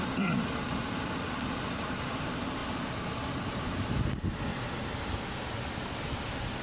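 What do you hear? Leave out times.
Hyundai Sonata cabin with the engine idling as a low steady hum.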